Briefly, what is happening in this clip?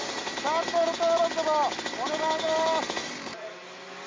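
Racing go-kart engine running.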